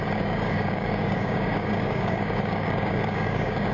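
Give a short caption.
Airbike ultralight's engine and propeller running steadily at cruise power in level flight.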